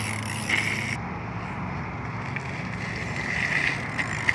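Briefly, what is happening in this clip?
BMX bike riding a dirt jump track: tyres rolling over loose dirt and the bike rattling.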